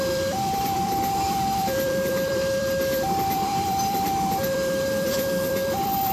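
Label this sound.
crossing alarm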